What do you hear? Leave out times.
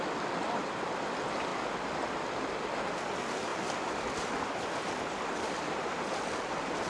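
Steady rush and splash of river water as a man throws water over an elephant.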